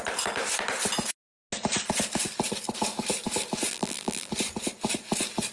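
Shaker jar of crushed pepper flakes being shaken hard over a bowl, a fast even rattle of knocks about six a second. It cuts out for a moment about one and a half seconds in.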